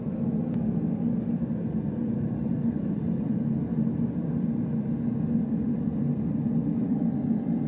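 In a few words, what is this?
hammer and anvil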